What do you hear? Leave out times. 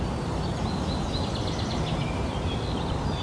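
Songbirds singing in short, repeated phrases over a steady background hiss of outdoor noise.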